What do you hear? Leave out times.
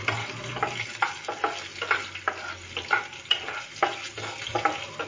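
Chopped green chillies sizzling in hot ghee with mustard seeds, cumin and dals, a wooden spatula stirring them around a nonstick kadhai. Steady frying hiss with many short, irregular crackles and scrapes.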